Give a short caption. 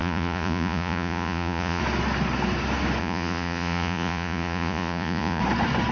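Shantui crawler bulldozer's diesel engine running steadily under load as the dozer pushes a heap of soil with its blade, with a fast clatter running through the engine note.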